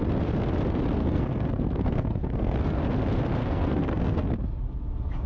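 Steady, loud rumble of wind and road noise from a moving car, with wind buffeting the microphone. The hiss dulls briefly about three-quarters of the way through.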